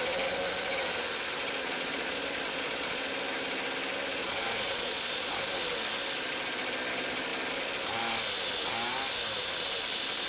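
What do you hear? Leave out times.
Pocket bike's small two-stroke engine running, its freshly repaired clutch working again, revved up and down several times between steadier running.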